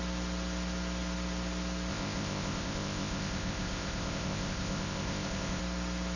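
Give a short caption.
Steady electrical mains hum with a hiss over it.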